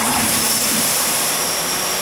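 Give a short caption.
CNC plasma cutter cutting diamond-plate steel over a water table.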